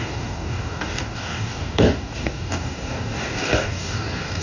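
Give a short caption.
Pruning snips cutting through a Rhaphidophora tetrasperma (mini monstera) stem.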